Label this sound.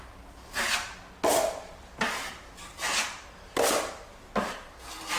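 drywall knife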